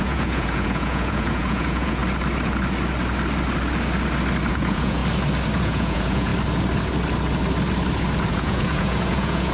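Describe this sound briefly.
Large diesel harvesting machinery running steadily under load, a continuous drone with a strong deep hum.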